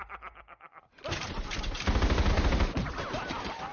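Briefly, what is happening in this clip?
A fading rumble.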